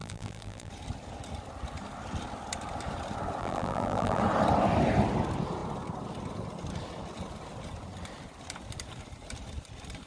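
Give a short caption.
Wind buffeting the microphone of a moving rider, a steady low rumble.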